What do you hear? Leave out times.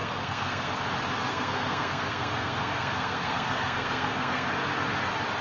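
Steady drone of a boat's engine running under way, a low even hum over a constant rush of wind and water.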